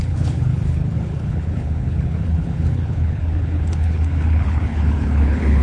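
Kitchen shears snipping through a raw crab's shell, a few sharp clicks scattered through, over a low steady rumble that grows louder near the end.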